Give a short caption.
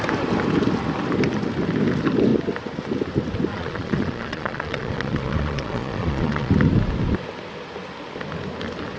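Riding noise from a moving bicycle: wind rumbling on the phone microphone over a steady rough rush, with many sharp clicks and rattles from bumps in the road.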